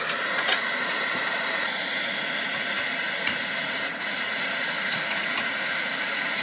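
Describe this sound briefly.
Hand-held gas blowtorch burning steadily with a hiss as its flame heats a heat-fit pulley on a washing machine motor shaft.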